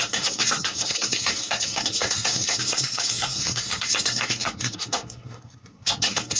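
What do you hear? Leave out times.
A deck of oracle cards shuffled by hand.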